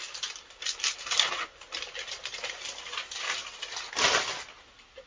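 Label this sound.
plastic bag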